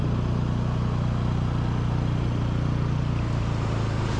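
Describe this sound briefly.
Ocean surf washing up and draining back over the sand in a steady hiss.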